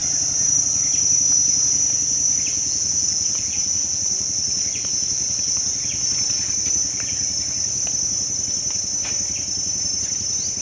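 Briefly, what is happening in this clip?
Insects trilling in one continuous, steady high-pitched drone, with faint short chirps scattered through it.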